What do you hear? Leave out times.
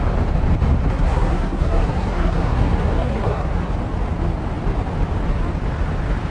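Wind blowing on the microphone, a steady even rush heavy in low rumble, with no distinct events.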